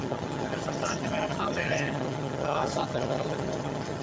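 Steady engine and road rumble heard from inside a moving vehicle on a rough dirt road, with faint voices over it.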